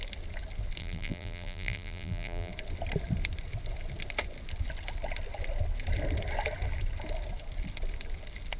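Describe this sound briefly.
Underwater ambience recorded through a GoPro's waterproof housing.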